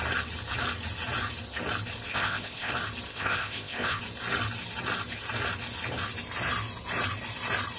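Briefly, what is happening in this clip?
Consul Cargo 8 kg top-loading washing machine running with a load of blankets.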